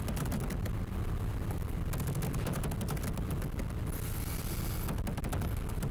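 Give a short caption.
Loud, steady crackling and low rumble from a faulty microphone, a fault in the recording's audio rather than any sound in the room.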